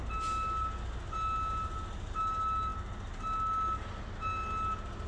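Heavy truck's backup alarm beeping about once a second, six steady single-pitch beeps, over the low rumble of the truck's engine running. A short high hiss comes about half a second in and again near the end.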